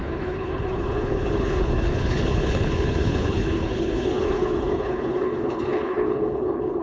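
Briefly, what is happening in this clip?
Loud, steady rumbling roar with rattling, as of a rocket vehicle in flight through solid rocket booster separation.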